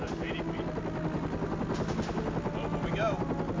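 Helicopter rotor and engine noise heard from inside the cabin: a steady, unbroken drone with faint voices under it.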